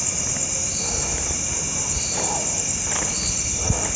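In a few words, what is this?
cricket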